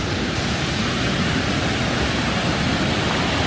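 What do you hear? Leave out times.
A swollen river rushing through a rocky gorge: a steady, even rush of water.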